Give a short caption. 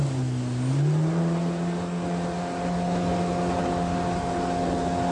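Outboard jet motor driving a jon boat upriver. It runs steadily.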